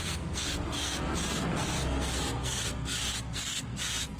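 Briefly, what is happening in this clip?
Aerosol spray-paint can hissing as black paint is sprayed onto a subwoofer box.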